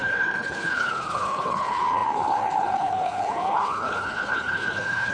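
Siren wailing: a steady high tone that slowly falls, rises back and holds, then starts to fall again near the end, over outdoor background noise.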